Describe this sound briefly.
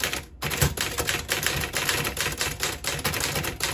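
1958 Royal FP manual standard typewriter being typed on: rapid keystrokes with the typebars striking its hard platen.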